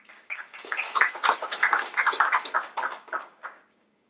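A small audience applauding briefly: scattered clapping that starts about half a second in, fills out and dies away near the end.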